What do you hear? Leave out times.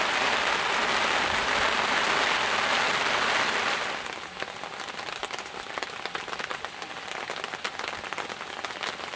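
Rain falling.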